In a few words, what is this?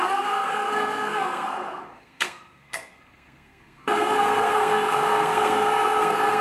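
electric motor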